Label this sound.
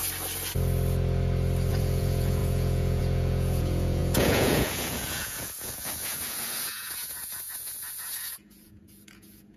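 spray can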